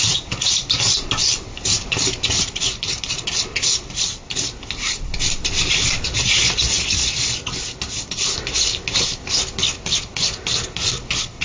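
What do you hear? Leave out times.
Palette knife spreading and dabbing thick black oil paint across a plastic sheet.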